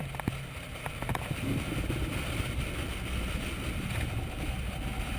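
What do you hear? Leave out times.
Corvette V8 engine running at steady part throttle on a track lap, mixed with wind and road noise.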